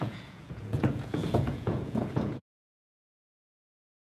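A dense run of knocks and thumps on a hollow wooden set that cuts off abruptly into dead silence about two and a half seconds in.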